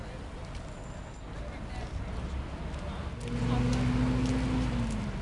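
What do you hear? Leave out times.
City traffic noise.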